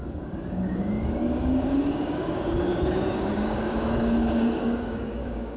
Sound effects > Vehicles
A tram leaving in Tampere, Finland. Recorded with OnePlus Nord 4.